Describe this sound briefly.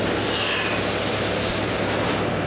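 Steady machinery noise from a car-seat factory production line: a constant rushing hiss over a low hum.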